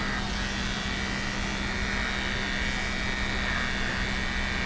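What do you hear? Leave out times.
Electric dog clipper running steadily through the coat, its head fitted with a suction hose, giving a constant hum.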